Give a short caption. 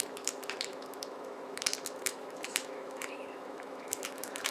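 Plastic wrapper of a Keebler Club & Cheddar sandwich cracker pack being slowly peeled open, crinkling and crackling in scattered small clicks with a few brief louder rustles. A steady low hum runs underneath.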